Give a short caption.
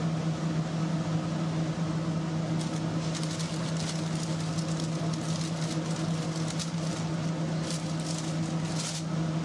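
A steady machine hum of kitchen equipment, with crackling rustles of paper sheets handled in spurts as blocks of raw tuna are wrapped.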